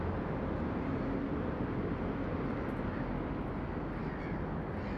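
2TE116U diesel locomotive running unseen, a steady low engine drone, with a crow cawing near the end.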